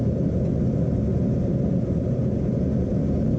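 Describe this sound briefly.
Propane forge burner running with a steady low roar, the upper hiss shifting in tone a couple of times.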